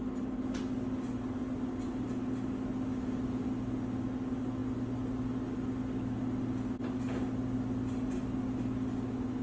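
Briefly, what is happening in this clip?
A steady, low machine hum that holds one constant pitch throughout, like a running appliance, with a few faint soft clicks scattered over it.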